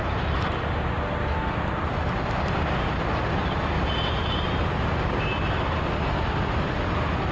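Passenger train's coaches moving away over the rails, a steady rumble of wheels on track.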